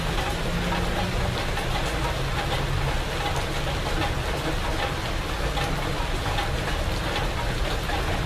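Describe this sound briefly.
Steady rain falling on the leaves of a dense shrub, with a fine patter of individual drops.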